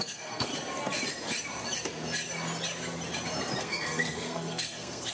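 Irregular metallic clicks and clinks, with a steady low hum from about two seconds in until near the end.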